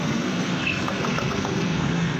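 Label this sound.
motor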